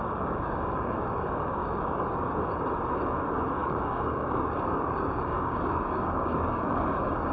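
Steady wash of city street traffic noise, with no distinct horn, voice or impact standing out, growing slightly louder.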